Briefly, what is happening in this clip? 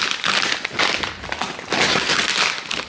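Plastic packaging crinkling as it is handled, in several bursts with short pauses.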